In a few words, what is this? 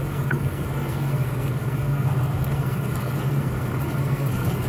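motorboat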